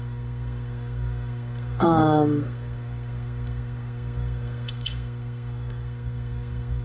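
Steady electrical mains hum. About one and a half seconds in, a short voiced sound falling in pitch breaks through, and around four and a half seconds in there is a small click.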